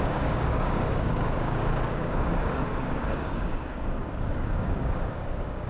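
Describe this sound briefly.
Steady low rumble of a KTM 390 Duke's single-cylinder engine on a slow ride through traffic, mixed with surrounding road and traffic noise.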